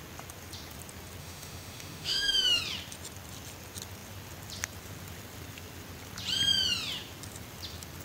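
An animal call, given twice about four seconds apart: each a short, arched cry that rises and falls in pitch, over a faint outdoor background.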